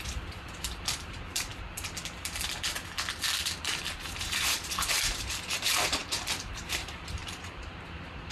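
A foil trading-card pack of 2018 Panini Select Football being torn open and crinkled by hand, with light clicks of cards being handled. The crinkling rasps come in a loud run from about two and a half to six seconds in.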